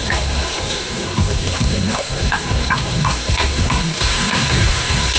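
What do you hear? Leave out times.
Clams in their shells tipped from a glass bowl into a hot frying pan, a string of clinks and taps as a wooden spatula scrapes them out, over oil and onions sizzling in the pan.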